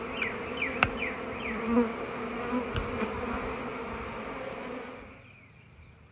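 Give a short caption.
Honeybees buzzing thickly as they fly around the entrance of a trap-out bait box.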